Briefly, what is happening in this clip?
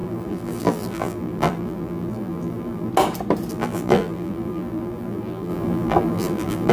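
Metal spoon clinking and scraping against a foil-lined roasting pan while pan juices are ladled over a roast chicken: about ten scattered sharp clinks.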